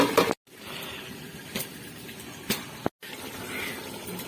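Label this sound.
cooking pot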